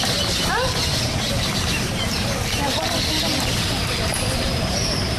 Orilla del Magdalena, Mompós, Bolívar, Colombia - Areneros
Un grupo de tres hombres sin camisa cargan a pala una volqueta con arena y piedra de río que fue extraída del Magdalena. Una de las barca que sirven para recoger la arena, espera en la orilla.